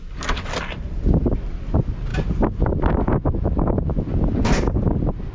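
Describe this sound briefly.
A few clicks and knocks from a heavy ship's door with a porthole being opened onto an open deck.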